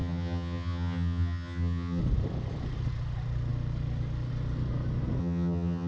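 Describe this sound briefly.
Motor scooter engine running steadily while riding, with heavy wind rush on the microphone.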